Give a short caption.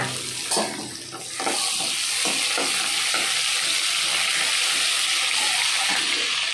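Crushed garlic and tempering spices sizzling in hot oil in a non-stick wok while being stirred with a metal slotted spatula.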